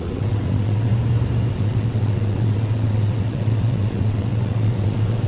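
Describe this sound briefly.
Cessna Caravan's Pratt & Whitney PT6A turboprop and propeller droning steadily in flight, heard from inside the cabin.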